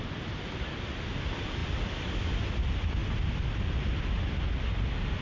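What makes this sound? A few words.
vehicle engine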